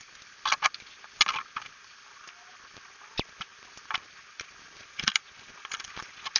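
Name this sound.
handling noise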